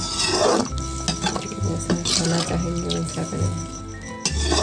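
A perforated metal ladle stirs and scrapes egg curry around a black iron kadhai while the gravy simmers and sizzles. Several sharp clinks of metal on the pan come through.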